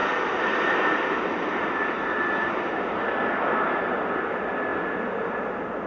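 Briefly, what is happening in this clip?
Jeep engine running, heard up close under the hood.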